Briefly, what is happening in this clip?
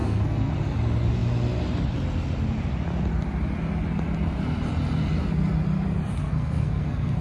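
Road traffic.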